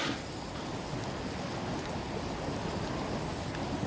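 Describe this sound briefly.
Open wood fire of dry twigs burning under a cooking pot.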